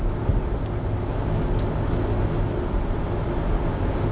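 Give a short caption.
Cabin noise of a Jeep Grand Cherokee at highway speed: a steady rush of tyre and wind noise over a low drivetrain hum.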